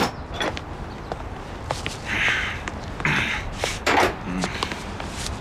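A sharp knock at the start, then scattered knocks, clicks and rustling as people move about a room.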